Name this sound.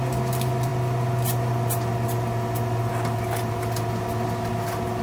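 hum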